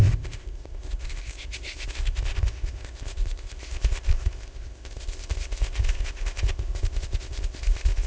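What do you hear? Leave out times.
Hands rubbing close to a microphone.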